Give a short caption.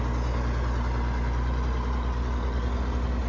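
Heavy engine idling steadily, a low, even rumble that does not change.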